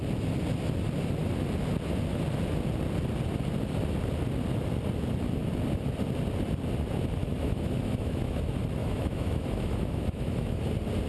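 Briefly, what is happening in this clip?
Carbureted Honda Varadero 1000's V-twin engine running at cruising speed on the open road.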